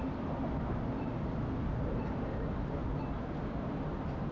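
Steady wind rumble and road noise on a microphone riding along on a bicycle, with faint short high chirps about once a second.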